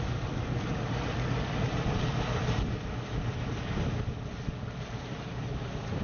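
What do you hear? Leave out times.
Wind buffeting the microphone over the steady low rumble of a cruiser's twin 8.1-litre MerCruiser V8 inboards running at low speed, with water washing along the hull.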